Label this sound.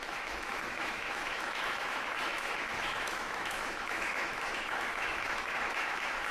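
applause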